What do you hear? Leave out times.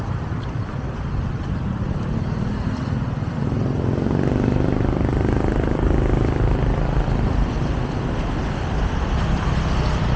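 Road traffic running past over a steady low rumble.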